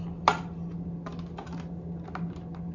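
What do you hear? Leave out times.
Light, scattered clicks and taps of a plastic facial steamer being handled and turned over in its cardboard box.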